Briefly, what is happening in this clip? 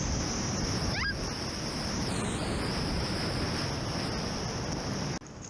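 Whitewater rapid rushing and splashing around a kayak, with wind buffeting the microphone.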